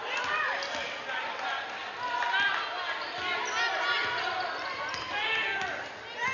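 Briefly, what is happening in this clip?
Basketball being dribbled and bounced on a hardwood gym floor during a game, over the steady voices of spectators and players, echoing in the large gym.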